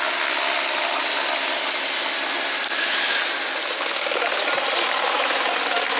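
Race traffic going by: a jury motorcycle passes ahead of the approaching bunch of road cyclists. The noise grows louder about four seconds in and takes on a fast, even flutter as the riders come closer.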